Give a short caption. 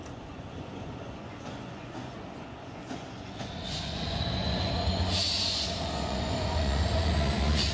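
A diesel-hydraulic shunting locomotive running along station track, its engine and wheel clatter growing louder as it approaches.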